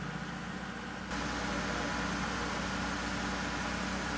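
A motor vehicle engine idling steadily, a low, even hum. About a second in it becomes abruptly louder and hissier.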